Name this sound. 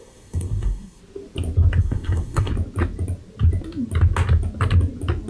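keyboard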